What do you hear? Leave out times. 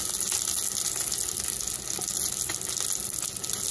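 Salmon fillet sizzling in hot oil in a cast-iron skillet: a steady high hiss with a few scattered pops.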